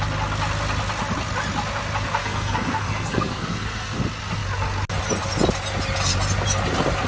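Diesel engine of a heavy earthmoving machine running steadily at an even pitch, with scattered knocks over it. The sound drops out for an instant about four and a half seconds in.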